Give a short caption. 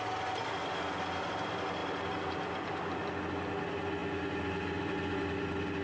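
EX-CELL-O DLZ 500 SL centre lathe running with its spindle and chuck turning: a steady geared whine over a hum.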